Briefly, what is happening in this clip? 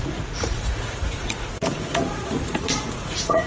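Sticks of firewood crackling and popping in a wood-fired clay stove.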